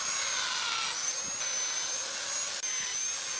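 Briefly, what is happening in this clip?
Power tools carving a wood block, in several spliced takes.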